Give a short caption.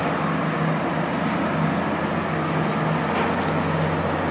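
The tug's diesel engines running steadily as the tug-barge passes close by: a steady low drone over a steady hiss.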